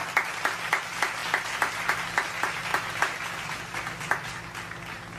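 Applause: sharp hand claps at about three or four a second over a steady wash of clapping. The claps stop about four seconds in, and the wash then fades.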